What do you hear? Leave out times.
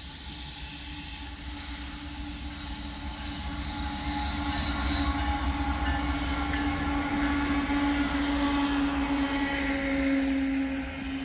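Norfolk Southern diesel-hauled freight train approaching and passing.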